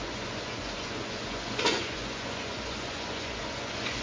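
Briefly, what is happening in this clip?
Steady sizzling hiss of cauliflower, carrots and peas cooking in an uncovered sauté pan on a gas burner.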